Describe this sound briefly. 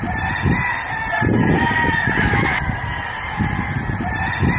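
Several gamefowl roosters crowing, their crows overlapping.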